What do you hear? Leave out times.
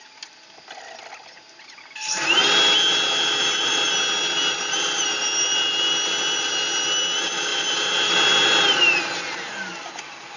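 Router running as it cuts a chamfer along the table edge, with a dust-extraction hose on it.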